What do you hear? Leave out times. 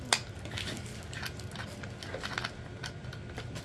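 Handling clicks and rattles of a desk-mounted phone holder arm being worked.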